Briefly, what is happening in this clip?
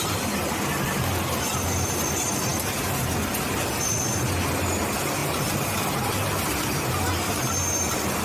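Road traffic passing with engine rumble that swells and fades, and a few brief high squeals like brakes, over a steady hiss of eggs frying in a pan with metal spatula scrapes and clicks.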